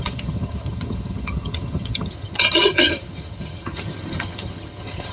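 Firewood crackling in a clay stove with scattered small ticks, and a short burst of clinking kitchenware about two and a half seconds in.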